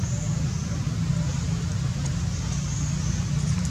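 Steady low background rumble, like distant road traffic, with faint high-pitched wavering sounds coming and going above it.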